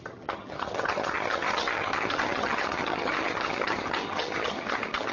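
Audience applauding: a few claps at first, swelling to full, dense clapping about half a second in and holding steady.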